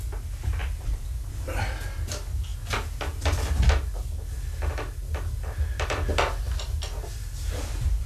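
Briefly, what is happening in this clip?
Handling noises from a white plastic kitten-weighing scale being lifted and set in place: a series of knocks and clicks.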